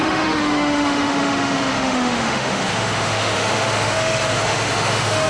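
Large tractor engine working under load as it pulls a Claydon tine drill into the stubble, running without seed to level compacted ground. Its note holds, then drops about one and a half seconds in. From about two and a half seconds in it settles into a steady hum with a higher whine on top.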